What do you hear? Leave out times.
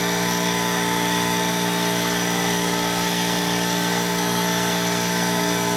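Power drill running steadily at constant speed, spinning a cylinder hone inside the engine's cylinder bore.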